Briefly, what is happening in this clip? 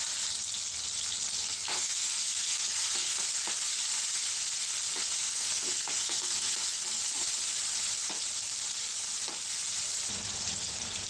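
Whole spice seeds crackling and popping in hot oil in an aluminium kadhai.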